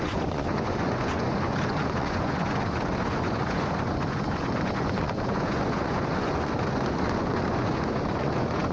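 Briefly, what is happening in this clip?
Steady wind rush on the microphone of a sport motorcycle riding at highway speed, with the motorcycle's engine running underneath.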